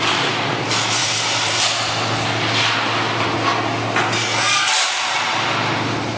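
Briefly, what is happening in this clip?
Sheet steel scraping and clanking as a curved steel water-heater shell is worked by hand in a manual seam-locking machine, with irregular knocks.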